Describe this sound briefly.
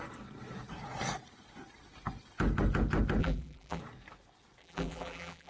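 Metal spoon stirring and turning egusi frying in palm oil in a coated cooking pot, with irregular scrapes and knocks against the pot.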